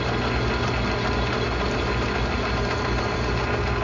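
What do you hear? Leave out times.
1941 South Bend lathe running under power, spindle and gear train turning with a steady low hum while the carriage feeds along on the half nut, scribing a light 32-threads-per-inch test thread in aluminium.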